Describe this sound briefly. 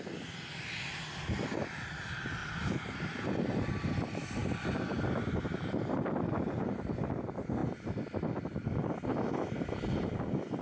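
Twin Pratt & Whitney Canada PW530A turbofans of a Cessna Citation Bravo whining at taxi power over a low rushing rumble.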